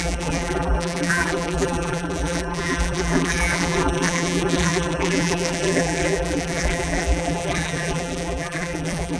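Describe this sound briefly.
Steady wind and surf noise on an open beach.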